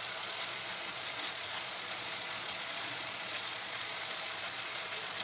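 Wet tomato-onion masala frying in oil in a pan, sizzling steadily with fine crackles.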